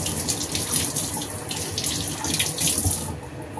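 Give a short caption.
Kitchen tap running into a stainless-steel sink, the water splashing on the steel.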